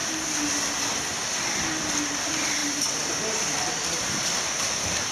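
1/32-scale slot cars running flat out on a multi-lane plastic track: a steady rushing hiss with a constant high-pitched whine from several small electric motors and guide braids in the slots, with voices faint underneath.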